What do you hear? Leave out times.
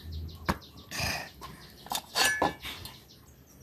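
Steel angle iron knocking and clinking as it is handled on a wooden work surface: a few sharp knocks.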